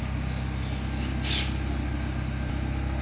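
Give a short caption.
A steady low mechanical hum.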